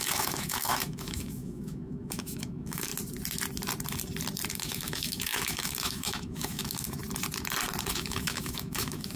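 Foil wrapper of a trading-card pack being torn open and crinkled by hand, in irregular bursts of rustling and tearing that die down near the end.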